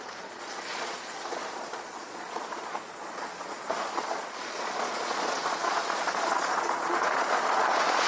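Tires of a bare 1958 Plymouth rolling chassis crunching over gravel as the frame is pushed along, growing louder as it comes closer. A steady high insect trill runs behind it.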